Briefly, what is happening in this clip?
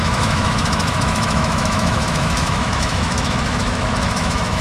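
Farm tractor engine running steadily, with a thin steady whine above the engine hum.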